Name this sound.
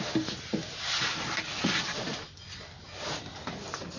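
rooster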